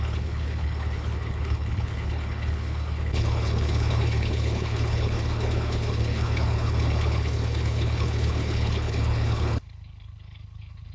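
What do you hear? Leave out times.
1948 Ford 8N tractor's four-cylinder flathead engine idling steadily.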